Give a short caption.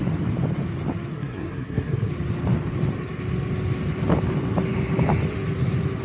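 Electric unicycle riding along an asphalt road: steady wind and tyre rumble with scattered short knocks, and a faint steady whine under it.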